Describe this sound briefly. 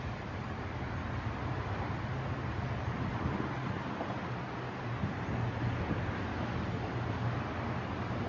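Diesel-electric locomotive running as it approaches slowly with a passenger train.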